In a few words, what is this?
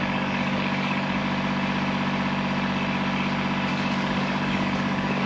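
tractor engine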